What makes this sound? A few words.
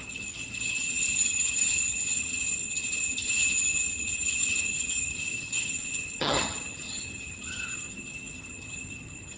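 bells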